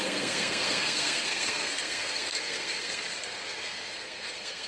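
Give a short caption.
Freight train's flat wagons rolling past, wheels clacking over the rail joints.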